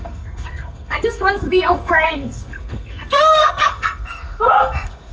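White broiler chicken squawking in alarm as it is caught and held, a series of harsh calls with the loudest about three and a half seconds in.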